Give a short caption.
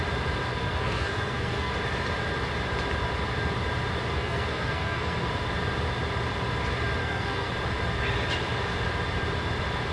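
Steady mechanical drone that holds several constant tones and never changes, with a few faint ticks.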